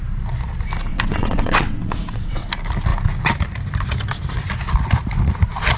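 Cardboard and plastic toy packaging handled and opened: a run of crinkles, rustles and scrapes, with sharper crackles about one, three and five and a half seconds in, over a steady low hum.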